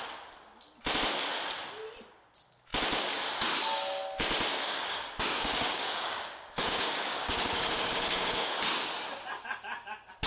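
Fully automatic gunfire: a series of short bursts a second or two apart, each trailing off in echo, with a longer run of rapid, evenly spaced shots about seven seconds in.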